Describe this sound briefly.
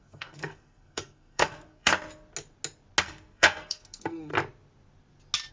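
Parang blade chopping the tips off siput sedut snail shells: a run of sharp, irregular knocks, often two in quick succession, as the blade cracks through shell against the chopping surface.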